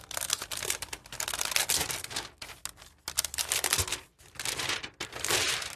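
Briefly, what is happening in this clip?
Clear protective plastic wrapping being pulled off a laptop, crinkling and crackling in irregular bursts with short pauses.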